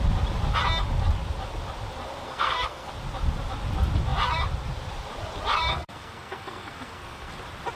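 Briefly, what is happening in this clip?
Hmong black-meat chickens calling.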